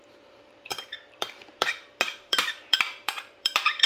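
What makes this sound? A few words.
spoon and bowl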